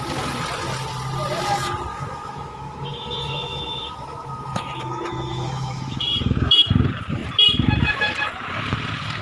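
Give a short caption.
Road traffic heard from a moving e-rickshaw: steady motor and road noise, with short horn toots from vehicles several times.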